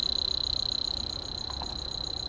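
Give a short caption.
Buzzer on a recycled remote-control fan circuit board, used as a continuity tester, giving one steady high beep.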